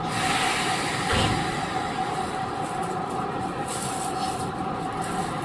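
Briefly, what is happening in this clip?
Inside a Chiba New Town Railway 9100-series WN-drive car: a steady electrical hum.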